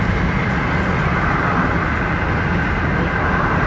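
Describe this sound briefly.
Steady road and engine noise of a car driving, heard from inside the cabin: an even low rumble with tyre hiss that does not change.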